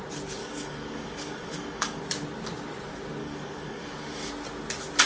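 Tarot deck being shuffled by hand: soft card sounds with a few sharp snaps, two close together about one and a half seconds in and one near the end, over a steady low hum.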